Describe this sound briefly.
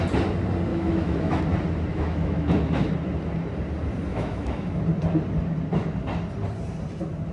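Seibu Tamagawa Line electric commuter train running on the track, heard from on board: a steady rumble of wheels on rail with repeated clicks as they cross rail joints, over a low motor hum.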